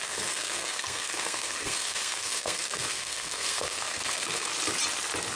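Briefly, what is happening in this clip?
Chopped onion and tomato frying in oil in a nonstick frying pan, a steady sizzle, while a wooden spatula stirs and scrapes through them with scattered light clicks against the pan.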